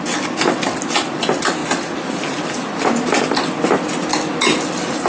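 Metal spoon stirring minced chicken dumpling filling in a ceramic bowl, scraping and clinking irregularly against the bowl, with a couple of louder clinks about three and four and a half seconds in.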